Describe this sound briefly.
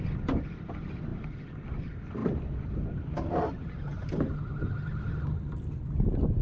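Wind buffeting the microphone over water slapping against the hull of a small open boat, with a few short knocks scattered through.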